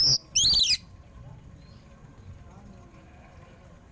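Oriental magpie-robin (kacer poci) singing: two short, loud phrases of sweeping whistled notes in the first second.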